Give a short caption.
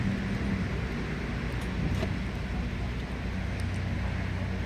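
A steady low mechanical hum.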